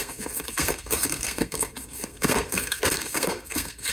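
Small white paper slips rustling and crinkling as they are leafed through and sorted by hand, a string of irregular short crackles.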